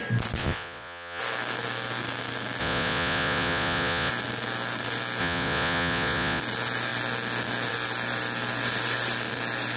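Aluminum MIG welding with a Magnum 100SG spool gun: after a few clicks, the arc runs with a steady, smooth hiss over a low hum for about nine seconds, then cuts off abruptly. The even sound, with no spatter crackle, is the sign of a well-set aluminum arc.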